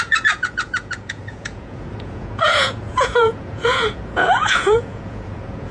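A woman laughing hard: a quick run of breathy laughs that fades out in the first two seconds, then a few high, gasping bursts of laughter.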